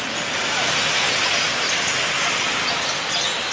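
Steady outdoor background noise, an even hiss, with a few faint chirps.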